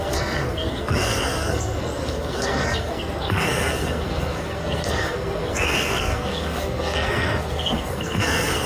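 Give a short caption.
A flock of three-week-old chicks (White Leghorns, Domineckers, Barred Rocks) peeping faintly and on and off over a light steady outdoor background noise.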